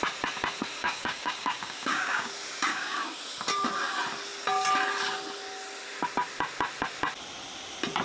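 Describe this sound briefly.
A metal spatula repeatedly knocks against a metal pan while it pounds and breaks up boiled tender jackfruit pieces as they fry.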